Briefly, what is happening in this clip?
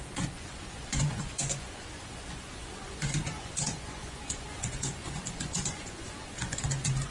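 Computer keyboard typing: irregular keystrokes in short bursts with pauses between, as short commands are typed out, with a louder key strike now and then.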